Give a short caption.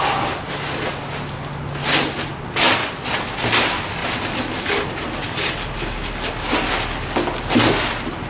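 Plastic wrap and bubble wrap rustling and crinkling as they are pulled away by hand, in irregular bursts with a few sharp crackles.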